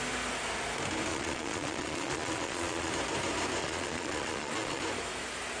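Band sawmill machinery: over the steady hum of the running mill, a louder mechanical run with a rapid regular clatter, about four pulses a second, starts about a second in and stops suddenly about four seconds later.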